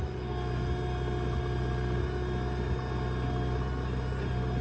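JCB 3DX backhoe loader's four-cylinder diesel engine running steadily under load as the backhoe arm digs, lifts and swings its bucket of soil, with a steady whine over the engine. A sharp click near the end.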